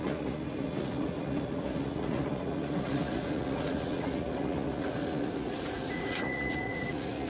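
Konica Minolta multifunction office printer running a print job: a steady mechanical hum with a few sharp clicks as pages feed out, and a brief high steady tone about two-thirds of the way through.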